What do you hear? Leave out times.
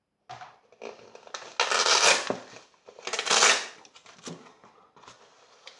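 A black fabric case being handled and opened out on a table.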